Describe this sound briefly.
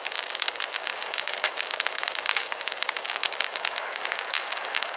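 Wood campfire crackling.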